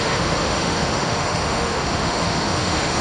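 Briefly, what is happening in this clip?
Steady background hiss with a faint, even high-pitched whine; no clear birdsong.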